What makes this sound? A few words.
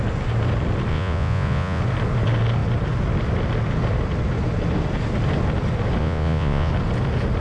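wind noise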